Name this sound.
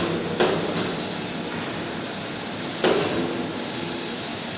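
welding rotator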